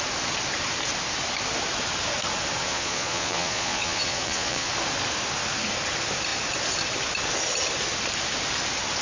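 A steady hiss of background noise with a few faint, scattered clicks of forks and spoons on plates, and a short cluster of small eating noises about six and a half to seven and a half seconds in, as noodles and fried rice are eaten.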